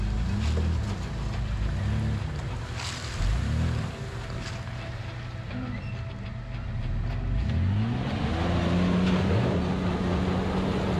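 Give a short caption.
A 4x4 SUV engine revving up and down several times as it works, rising and falling in pitch.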